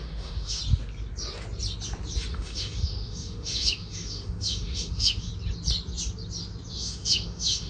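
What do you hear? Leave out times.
Small birds chirping busily, many short high chirps in an irregular stream, over a low steady rumble.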